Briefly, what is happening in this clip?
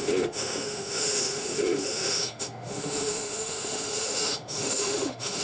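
Woodturning on a wood lathe: a steady scraping hiss of wood being worked against the spinning workpiece, broken by many short gaps.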